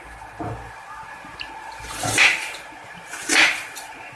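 Kitchen knife slicing through a large onion onto a plastic cutting board: two crisp cuts about a second apart, with a fainter knock near the start.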